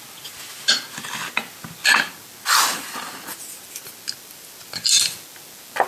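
Small metal parts being handled: a few short metallic clicks and snips, with a longer scraping sound about three seconds in.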